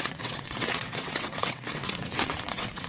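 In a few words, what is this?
plastic packet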